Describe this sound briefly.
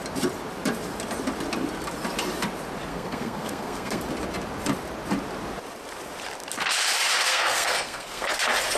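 A pigeon cooing faintly.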